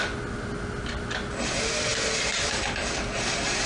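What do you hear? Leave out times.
Cordless drill with a step drill bit cutting through a lid, widening the hole step by step. It runs in several short bursts.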